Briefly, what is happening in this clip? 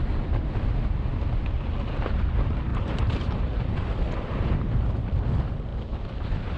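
Wind buffeting a GoPro's microphone as a mountain bike rolls along a dirt trail, with a few brief knocks and rattles from the bike over rough ground.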